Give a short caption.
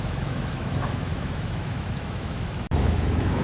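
A motor vehicle's engine running steadily nearby, over a constant hiss.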